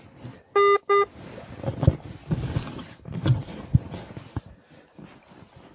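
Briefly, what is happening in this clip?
Metal detector giving target tones as its coil passes over metal in the ground.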